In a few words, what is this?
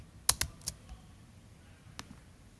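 computer keyboard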